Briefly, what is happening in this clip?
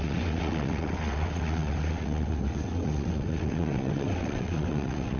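Bombardier CL-415 waterbomber's twin turboprop engines at take-off power as it rolls, lifts off and climbs away.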